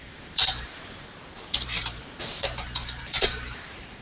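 Typing on a computer keyboard: a single keystroke about half a second in, then three quick runs of keystrokes.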